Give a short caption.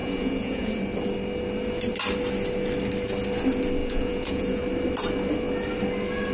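Hands stuffing okra pods with a dry peanut-spice filling from a stainless steel bowl.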